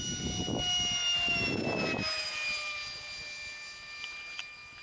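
Electric ducted fan of a radio-controlled F-4 Phantom model jet whining as it flies past overhead. The high whine drops in pitch about two to three seconds in and fades as the jet moves away.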